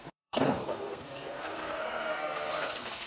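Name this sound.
voices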